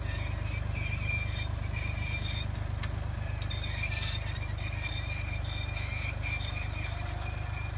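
New Holland tractor engine running steadily at a low, even pulse while it pulls a multi-row seeder through the soil, with light rattling on top.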